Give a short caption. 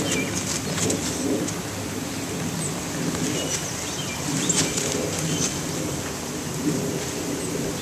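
Birds calling in short, scattered chirps over a low, steady background noise, with a few sharp clicks.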